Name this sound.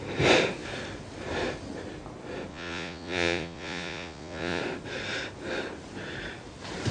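breathing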